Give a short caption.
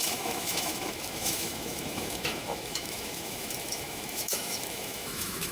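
Newspaper burning and crackling on the gas log of a fireplace insert, lit to flash-heat the cold metal chimney.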